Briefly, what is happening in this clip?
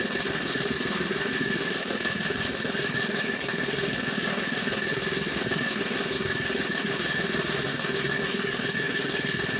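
Small boat engine running steadily at a constant speed, with an even high whine over its drone.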